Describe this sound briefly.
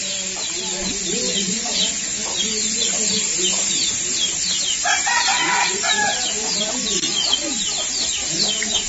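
Chickens clucking.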